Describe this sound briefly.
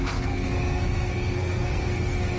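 Steady mechanical hum made up of several constant tones, like ventilation or machinery running. A few sharp clicks stand out over it.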